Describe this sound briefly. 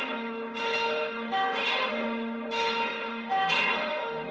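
Several church bells ringing together in a full peal.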